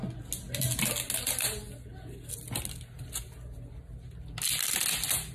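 Handling noises from crinkling plastic: quick runs of crackles and clicks in three clusters, the loudest about four and a half seconds in.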